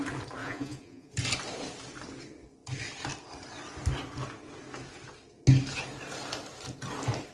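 Wooden spoon stirring halved plums in sugar and juice in a pot: wet sloshing in four strokes, each starting sharply.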